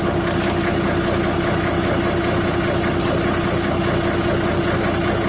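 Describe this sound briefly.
Engine idling, a steady, even drone that does not change.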